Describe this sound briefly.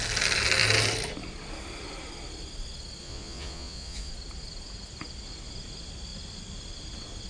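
Steady high-pitched chorus of insects buzzing.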